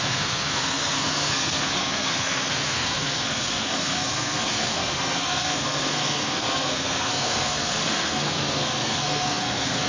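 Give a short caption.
Steady machine noise and hiss of a hinge punching production line running, with a faint steady whine and no distinct punch strokes standing out.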